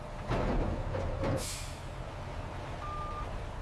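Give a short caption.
A semi-truck backing up with its engine rumbling steadily.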